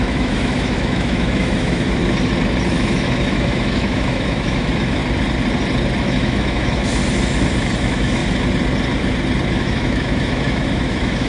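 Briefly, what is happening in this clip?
Steady low rumble of idling diesel engines.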